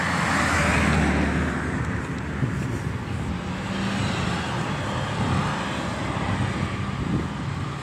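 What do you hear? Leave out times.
A car driving past on the street.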